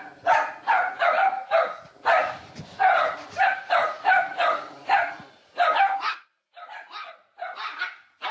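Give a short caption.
Small dog yapping.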